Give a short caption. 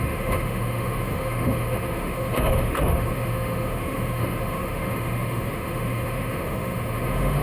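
Nissan Patrol 4x4 engine running at low revs.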